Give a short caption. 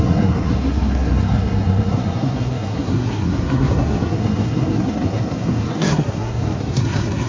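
Car driving slowly through deep floodwater.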